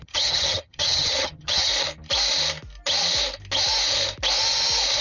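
Electric mixer grinder run in pulse mode: about eight short bursts of roughly half a second each, with brief pauses between them, the last one a little longer. It is chopping green chutney ingredients (coriander, yogurt, peanuts) with ice cubes in the jar.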